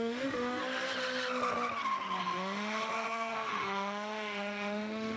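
Drift car sliding through a corner: the engine is held high in the revs, dips briefly about two seconds in, then climbs again, over the steady hiss of tyres skidding.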